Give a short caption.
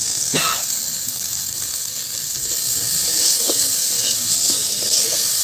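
Raw mango pieces frying in oil in a steel wok, sizzling steadily while a spatula stirs them.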